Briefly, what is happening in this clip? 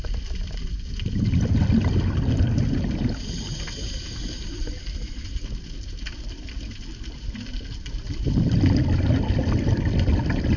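Scuba diver breathing through a regulator underwater.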